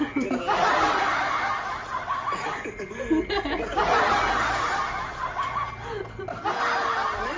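People laughing in several breathy bouts of giggling and chuckling.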